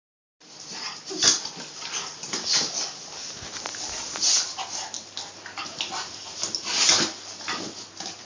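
Two dogs, a flat-coated retriever and a basenji, play-fighting with open mouths (bitey-face): a run of short, irregular noisy bursts from their mouths and bodies, starting just under half a second in, with the loudest near a second in and again about six and a half seconds in.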